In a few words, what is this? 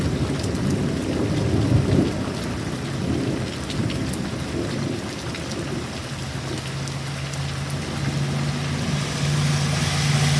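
thunderstorm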